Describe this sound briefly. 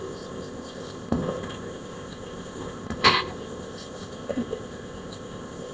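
Steady low hum under light handling sounds of paper picture cards being placed on a cardboard teaching board.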